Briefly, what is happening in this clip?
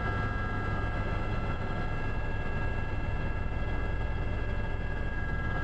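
Aérospatiale Gazelle turbine helicopter in flight, heard from inside the cabin: a steady low drone of the rotor and engine with a constant high whine over it.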